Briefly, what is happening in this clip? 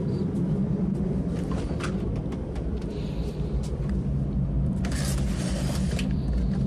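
Steady low machine hum in a cooking kitchen, with a few sharp clicks and knocks of cookware scattered through it.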